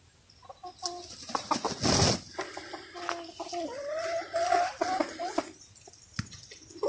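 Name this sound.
chicken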